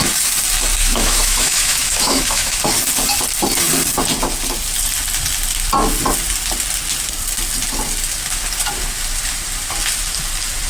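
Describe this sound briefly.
Fried noodles and vegetables sizzling in a steel wok while a spatula stirs and tosses them, with frequent scrapes and knocks of the spatula against the wok.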